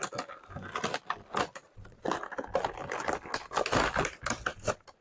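An action figure's cardboard box packaging being torn open: irregular crackling rips and crinkles, the loudest tear about four seconds in, stopping just before the end.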